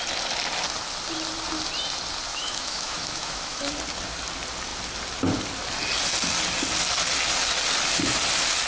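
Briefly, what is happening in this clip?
Masala frying and sizzling in hot oil in a non-stick kadhai while it is stirred with a silicone spatula.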